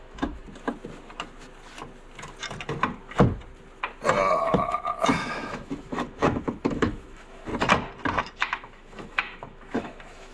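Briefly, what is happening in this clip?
Irregular metal clanks, taps and scrapes as a new upper control arm and its pivot bolt are worked into place in the front suspension.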